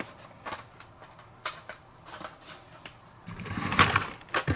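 Die-cast toy cars in plastic blister packs on cardboard backing being handled, with a few light clicks and taps. About three and a half seconds in comes a louder rustling scrape as cards are slid out of a corrugated cardboard case.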